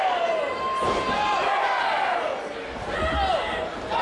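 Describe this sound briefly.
Wrestling crowd shouting and cheering.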